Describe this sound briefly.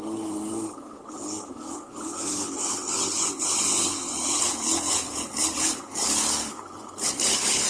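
Engines of a loaded truck and Toyota 4x4s revving hard as they work through deep mud.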